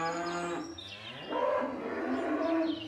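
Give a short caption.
Cows mooing over continual birdsong.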